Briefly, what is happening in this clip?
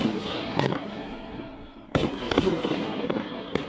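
Jorge Solaris 12-shot consumer fireworks cake firing.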